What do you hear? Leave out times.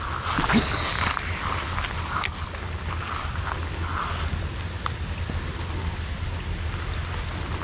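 Baitcasting reel being cranked to retrieve a lure, with scattered sharp clicks and handling noise from the rod and reel.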